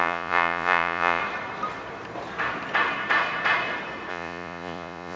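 Royal Life Guards drilling in formation: boots stamping and rifles handled in unison, heard as two quick runs of about four sharp strikes each, the second run about two and a half seconds in.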